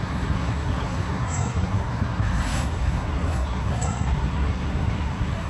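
Outdoor park ambience: a steady low rumble, with a few faint, brief high chirps from small birds.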